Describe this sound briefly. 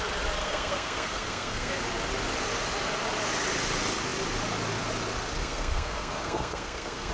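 Road traffic noise from a police SUV driving past on a tarmac road, a steady rush of engine and tyre noise.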